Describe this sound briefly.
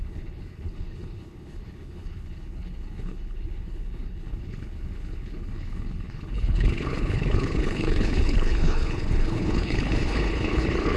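Ohvale mini GP motorcycles' small single-cylinder four-stroke engines running low on the grid.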